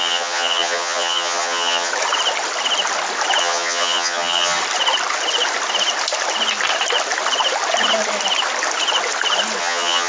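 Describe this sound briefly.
Shallow stream running over rocks, a steady trickle.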